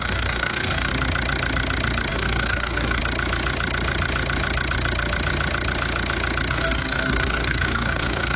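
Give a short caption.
Fiat-built diesel engine of a White Field Boss 2-60 tractor idling steadily with a fast, even beat, running again after its injector pump seals were renewed and the fuel system bled.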